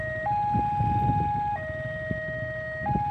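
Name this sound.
crossing alarm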